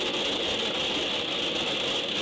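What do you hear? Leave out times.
A fireworks display going off, with many sharp bangs and crackles in quick succession over a steady high whine.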